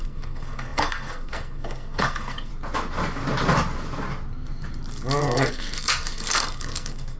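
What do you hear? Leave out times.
Hockey card packs being torn open, their wrappers crinkling and rustling in irregular bursts as the cardboard box and packs are handled.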